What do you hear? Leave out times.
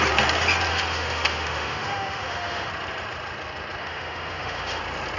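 Diesel engine of an old Russian tractor running steadily under load as it pushes its front blade through bushes, its pitch rising and falling slowly. Louder.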